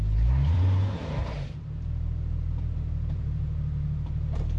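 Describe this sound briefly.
Small Jeep's engine working under load on a rough off-road obstacle, its revs rising and falling again and again.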